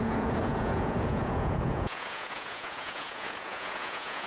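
Strong wind rushing over the camera microphone on a moving bicycle, mixed with passing highway traffic. About two seconds in, the rumbling noise cuts abruptly to a thinner, high hiss.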